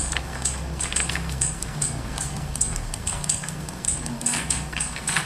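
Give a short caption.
Light, irregular clicking of a computer keyboard and mouse, many quick clicks in close succession.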